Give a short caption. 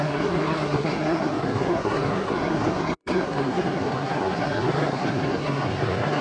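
A CH-53 heavy-lift helicopter's rotors and turbine engines.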